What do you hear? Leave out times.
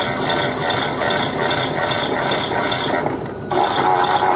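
Chad Valley Auto 2 toy washing machine's small motor and plastic gears turning the drum on its main wash, a ratcheting gear whir.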